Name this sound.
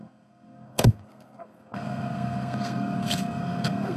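power tool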